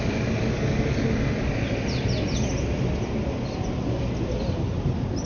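Open-air ambience: a steady low rumble with a few short, high bird chirps about two seconds in and again near the end.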